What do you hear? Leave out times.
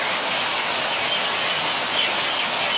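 Steady rushing of water and machinery on a chicken slaughtering line.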